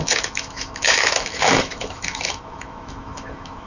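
Plastic packaging crinkling in a few rustling bursts, then several light clicks as sports cards are handled.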